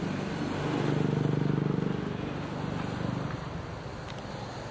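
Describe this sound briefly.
Street traffic.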